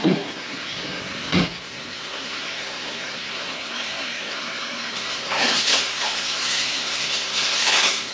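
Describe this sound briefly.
Chicken deep-frying in hot canola oil, a steady sizzle throughout.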